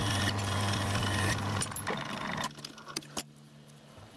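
Metal lathe running under cut with a steady hum, dropping away to a much quieter hum about two and a half seconds in. A few light metallic clicks follow.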